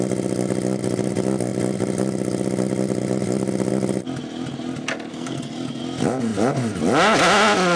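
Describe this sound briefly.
Pro Formula Mazda's two-rotor 13B Renesis rotary engine being started.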